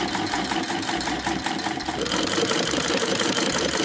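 1911 Singer 28K hand-crank sewing machine stitching at a steady pace: a rapid, even clatter of the needle bar and shuttle mechanism.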